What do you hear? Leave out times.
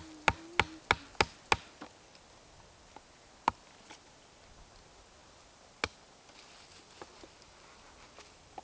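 A knife is batoned into a branch.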